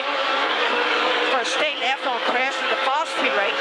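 Rally car engine at full throttle, heard from inside the cabin, its revs sweeping up and down again and again as it accelerates along a straight and shifts gear.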